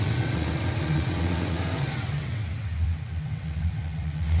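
A 306 cubic-inch small-block Ford V8 is held at a raised speed, just over 2000 RPM, then drops back toward idle about two seconds in and is revved up again near the end. The engine is being held above 2000 RPM so a timing light can check that a timing retard box pulls the ignition timing back.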